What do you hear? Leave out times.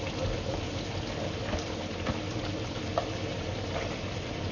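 Thick coconut-milk masala curry gravy bubbling and sizzling steadily in the pot as it simmers.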